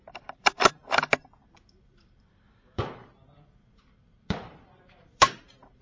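Two .22 rimfire rifle shots from a CZ 457 bolt-action, about six seconds apart, each sharp crack followed by a quick run of clicks as the bolt is cycled. Two softer knocks come in between.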